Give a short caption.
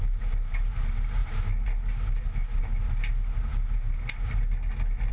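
1986 Toyota pickup driving over a gravel dirt road, heard from a camera mounted on the outside of the body beside the front wheel. A steady low rumble of tyres, wind on the microphone and engine, with a few small knocks from stones or the suspension along the way.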